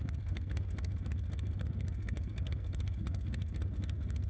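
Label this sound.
motorcycle engine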